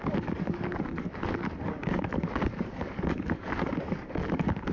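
Handling noise on a covered camera's microphone: dense, irregular rubbing and light knocking as the camera is carried or moved around.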